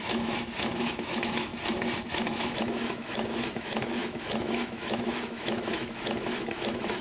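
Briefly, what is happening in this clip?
Bolton 17 model marine steam engine running steadily on 15 psi saturated steam, its Stephenson link valve gear and cranks giving a fast, even mechanical clatter. This is a test run of the original assembly, which the owner says shows alignment and running issues.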